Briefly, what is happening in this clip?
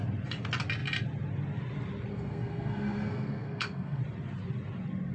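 Small sharp clicks and taps of plastic toner-cartridge parts being handled.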